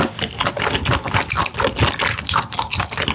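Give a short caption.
Close-miked chewing of grilled spoon worm bitten off a skewer: rapid, irregular chews and bites.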